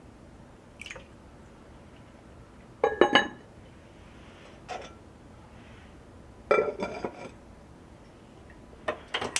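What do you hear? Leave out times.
Cooking sounds at a clay donabe rice pot: rice and liquid poured in, a wooden spoon stirring and scraping, and light clinks of pot and lid.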